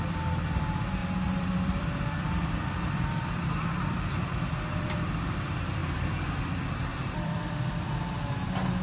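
Heavy diesel engines running steadily from a dump truck, which is lowering its emptied tipper bed, and an excavator, with a faint whine over the rumble.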